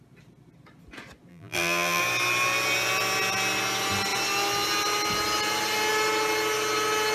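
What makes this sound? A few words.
meat grinder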